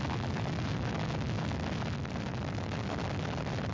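Soyuz rocket's first-stage and four strap-on booster engines at maximum thrust in the first seconds of ascent: a steady, deep rocket noise that holds an even level throughout.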